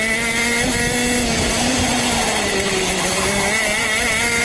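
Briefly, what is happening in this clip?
Two-stroke TM kart engine heard onboard at racing speed. Its pitch climbs steadily on the straights.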